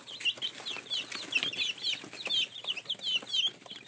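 Four-week-old chicks peeping: many short, high chirps overlapping from several birds, a few each second, with scattered light clicks.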